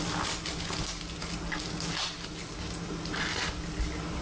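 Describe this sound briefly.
Plastic bubble wrap crinkling and rustling in irregular short bursts as it is slit with a knife and pulled off a small box.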